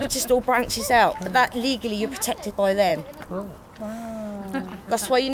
Efford Walk One: About the Showmans Guild - About the Showmans Guild
Plymouth, UK, 14 September 2010, 18:25